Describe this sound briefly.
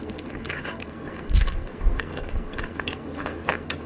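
Crispy fried dumplings being bitten and chewed: crunching and wet chewing.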